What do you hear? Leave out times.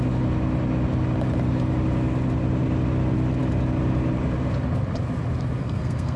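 Caterpillar C13 ACERT diesel engine of a 2007 MCI D4500CL coach running, heard from inside the bus. The engine drones steadily, and its note shifts a few times.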